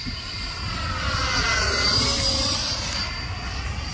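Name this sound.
jet aircraft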